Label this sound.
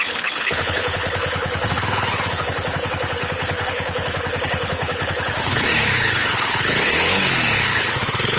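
motorcycle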